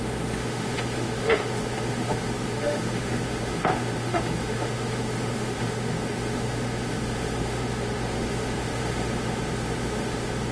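Beagle licking milk from a bowl and off the floor, over a steady mechanical hum. Two short sharp knocks, about one and a half seconds in and about four seconds in.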